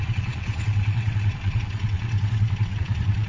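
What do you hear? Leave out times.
Honda motorcycle's engine running steadily at low revs as the bike is ridden slowly.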